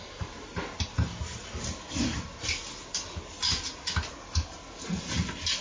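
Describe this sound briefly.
Scattered light clicks and taps of small metal carburetor parts being handled and fitted, as the power valve is reinstalled in a Solex carburetor body.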